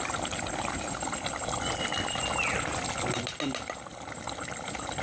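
Chicken curry simmering in a pot over a wood fire, a faint steady bubbling crackle. About three and a half seconds in, a metal spatula clinks against the pot four or five times in quick succession.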